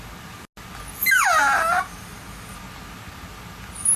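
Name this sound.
animal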